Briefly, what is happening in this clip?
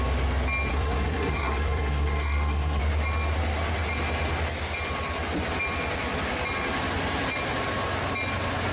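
A train running.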